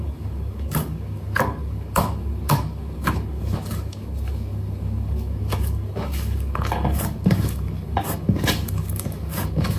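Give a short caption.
Slime being squeezed, poked and stretched by hand, giving a series of sharp sticky clicks and small air-pocket pops, with quieter squishing between them.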